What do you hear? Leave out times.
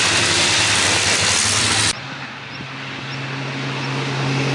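Race trucks' big diesel engines running hard as a pack passes through a corner, a dense, steady engine noise.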